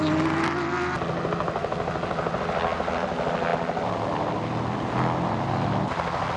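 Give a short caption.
A Cadillac DPi prototype race car accelerating up through the gears.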